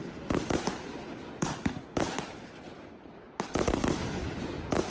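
Fireworks: aerial shells bursting overhead in a dozen or so sharp bangs at uneven intervals, with a quick volley about three and a half seconds in.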